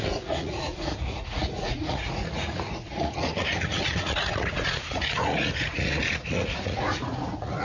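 A French bulldog and an English bulldog making irregular breathing and snuffling sounds as they chase and snap at bubbles, busiest about halfway through.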